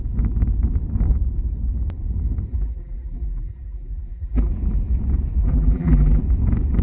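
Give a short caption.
Heavy wind rumble and buffeting on the microphone of a camera mounted on a flying kite, swelling and easing in gusts.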